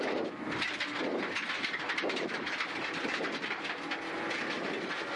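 Suzuki Ignis Sport rally car at speed on a gravel stage, heard inside the cabin: the 1.5-litre engine running under load over steady road noise from the gravel.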